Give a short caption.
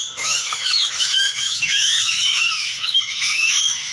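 Staffordshire bull terrier gnawing and chewing a raw meaty bone, a continuous run of wet, crackling chewing and tearing noises.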